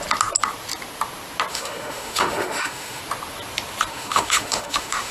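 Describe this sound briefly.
Pliers clinking and scraping against the metal body of an old Amal monoblock carburettor while the stuck slide is worked out of its bore.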